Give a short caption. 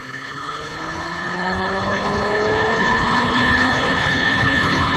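KTM motorcycle engine with wind rush.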